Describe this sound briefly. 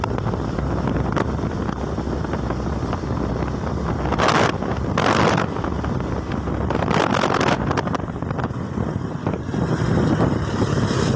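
Wind rushing and buffeting over the microphone of a camera on a moving vehicle.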